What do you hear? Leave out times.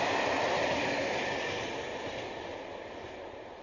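Long freight train passing close by, a steady rumble and clatter of wheels on rails.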